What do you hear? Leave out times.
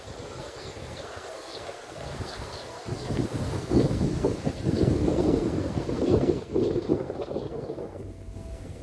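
Wind gusting over the microphone.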